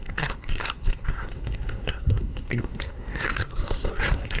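Close-miked eating of boiled crayfish: biting and chewing the meat, with many sharp crackles and wet mouth clicks.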